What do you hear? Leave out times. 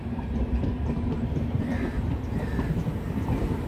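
Passenger coaches of an express train rolling past, their wheels rumbling and clattering over the rails.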